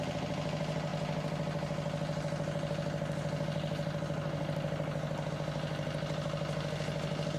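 Steady drone of an engine running at constant speed, with a fast, even flutter in its loudness and no change in pitch.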